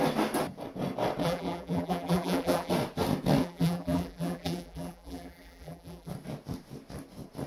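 A knife sawing through the crusty top of a tiger loaf in quick back-and-forth strokes, a few a second, growing fainter in the last few seconds.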